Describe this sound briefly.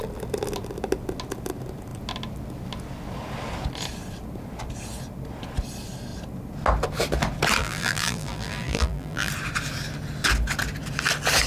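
Plastic lid clicked onto a Yamamoto countertop blender.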